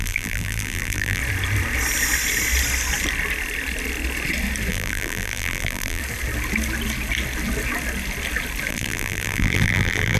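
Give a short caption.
Scuba diver breathing through a regulator underwater.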